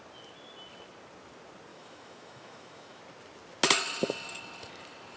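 A disc golf putt striking the metal basket low: one sharp clank with a short metallic ring about three and a half seconds in, then a smaller knock as the disc drops out. The putt misses, thrown too low.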